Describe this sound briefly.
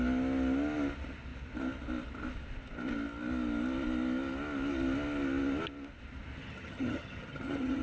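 Beta 250 RR two-stroke dirt bike engine running under constantly changing throttle, its pitch rising and falling as the rider opens and closes the throttle over and over.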